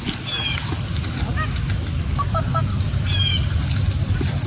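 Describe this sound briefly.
A bird calling outdoors.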